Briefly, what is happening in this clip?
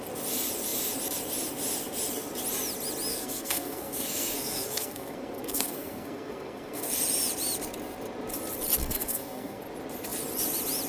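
Corded electric hand drill boring holes through a steel bracket bar, running in repeated stretches with short stops between them as it moves from hole to hole. A few sharp knocks come in between.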